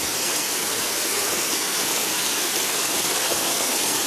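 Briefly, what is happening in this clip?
Small waterfall cascading over rocks.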